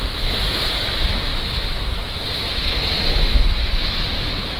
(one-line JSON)
{"title": "橋仔村, Beigan Township - Small beach", "date": "2014-10-15 12:58:00", "description": "Small village, Small beach, Sound of the waves, Birds singing", "latitude": "26.23", "longitude": "119.99", "altitude": "17", "timezone": "Asia/Taipei"}